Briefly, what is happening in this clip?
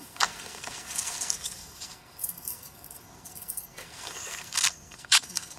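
Handling noises from a small black case or wallet being opened and searched by hand: rustling with a few sharp clicks.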